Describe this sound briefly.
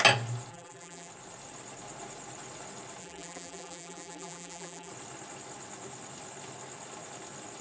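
Pepper chicken simmering in a yoghurt-and-pepper sauce in a non-stick frying pan, a steady low sizzle as the liquid cooks off.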